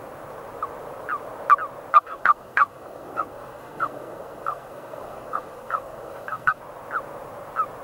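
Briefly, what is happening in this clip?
Common toads (Bufo bufo) calling at a breeding pond.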